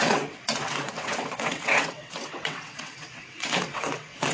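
Metal spoon clinking and scraping against a stainless steel wok and the shells of whole cooked crabs as they are stirred: about half a dozen sharp knocks at uneven intervals.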